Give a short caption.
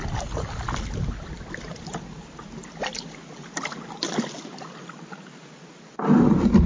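Water lapping and dripping around a kayak as it glides in to a dock, with small scattered splashes.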